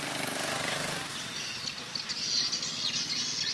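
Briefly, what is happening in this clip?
A motor vehicle engine running amid street traffic noise, with indistinct voices in the background.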